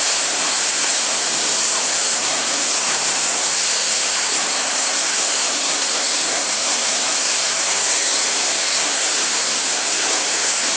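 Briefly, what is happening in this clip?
Turboprop engines of a de Havilland Canada DHC-6 Twin Otter floatplane running steadily, a constant turbine whine over a loud rushing hiss.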